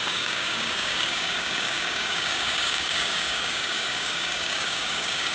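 Ground meat frying in a skillet on a portable gas camp stove, a faint steady sizzle.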